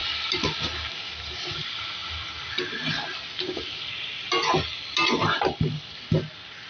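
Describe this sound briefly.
A thick chicken, potato and jackfruit curry sizzling in a pan as it is stirred, with several sharp scrapes against the pan.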